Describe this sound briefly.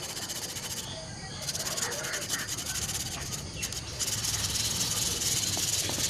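Sandpaper rubbing over a dried wall-putty coating on a bottle, smoothing the rough patches: a faint rasping hiss in repeated strokes, broken by brief pauses.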